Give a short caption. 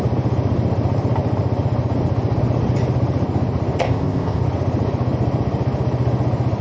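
Sport motorcycle engine running at a steady low pitch while riding slowly.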